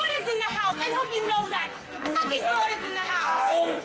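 Slurred, unintelligible voices of men heavily intoxicated on quaaludes, drawn-out wordless sounds with no clear words.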